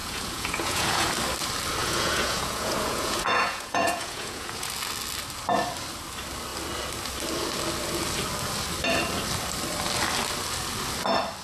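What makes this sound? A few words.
cooking pot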